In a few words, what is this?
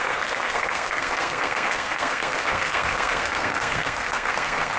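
applause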